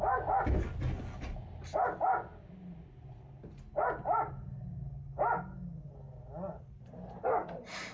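A dog barking, mostly in quick pairs with pauses of a second or two between them. The barking is alarmed.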